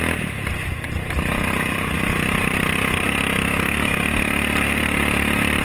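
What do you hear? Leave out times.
Racing lawn mower's Briggs & Stratton Vanguard engine running hard at full throttle.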